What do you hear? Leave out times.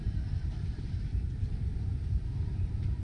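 Steady low rumble of a crowded exhibition hall's background noise, with no distinct event standing out.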